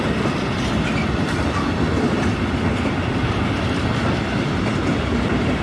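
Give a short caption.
Empty freight wagons with upright stanchions, timber-carrying flat wagons, rolling past on the rails: a steady rumble of wheels on track with clickety-clack and occasional brief high squeaks.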